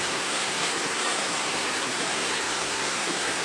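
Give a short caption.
Steady rush of a waterfall, an even hiss of falling water.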